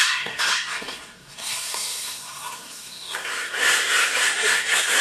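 Corded electric drill boring into a steel roll-up door guide rail. After a quieter stretch it settles into a loud, steady grinding whir about three seconds in.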